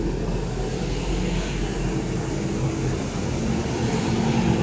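A road sweeper's engine running steadily as it passes, with the hiss of its sweeping brushes on the road growing stronger in the middle.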